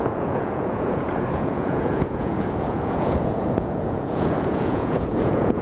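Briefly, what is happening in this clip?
High waves crashing and washing over rocks in steady surf, with wind buffeting the microphone.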